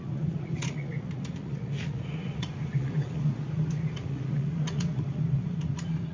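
Irregular metallic clicks and clinks of a socket wrench turning the cylinder-head bolts on a Honda Vario 125 engine, over a steady low hum.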